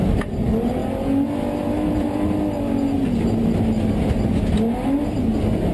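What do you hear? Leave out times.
1987 BMW E30 engine heard from inside its stripped-out cabin, revving up and down under throttle on dirt.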